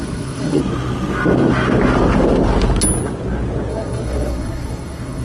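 Wind buffeting the microphone on a moving chairlift, over a low steady hum, with heavier buffeting between about one and a half and three seconds in, then a single sharp click.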